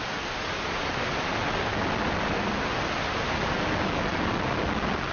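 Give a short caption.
Volkswagen Beetle bilcross car at racing speed, heard from inside its stripped cabin.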